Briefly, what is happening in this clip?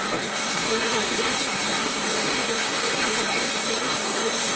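Steady test noise, an even hiss, played through a Visaton BG 20 full-range speaker with its tweeter dome, as the measuring signal for a live frequency-response measurement. The level holds constant, with little bass and a faint steady high tone.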